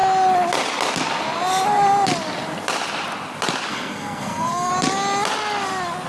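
Consumer aerial fireworks bursting overhead: about eight sharp bangs at irregular spacing. Between the bangs come several drawn-out, wavering pitched sounds.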